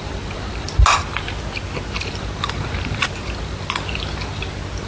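A person eating Greek yogurt with pineapple from a ceramic bowl with a plastic spoon: quiet mouth and chewing sounds with a few soft clicks, and one sharper knock about a second in.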